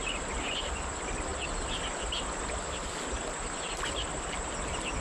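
Steady high-pitched insect trill, with short chirps scattered through it, over a faint low rumble.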